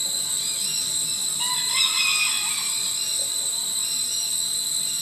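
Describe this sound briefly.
Steady high-pitched insect chorus.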